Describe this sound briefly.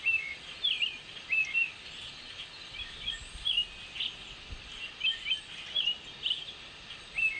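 Small songbirds chirping: short, sharp, high chirps in quick clusters.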